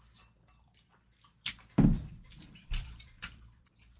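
Close-miked eating sounds: soft wet chewing and mouth noises, with a few louder wet smacks or gulps about two and three seconds in.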